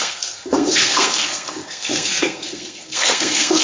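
Water spraying in several short bursts onto a car's engine bay during washing.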